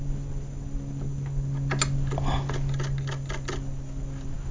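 Light, irregular metallic clicks and taps of a 10 mm wrench turning the loosened jam nut on a motorcycle's gear shifter linkage rod.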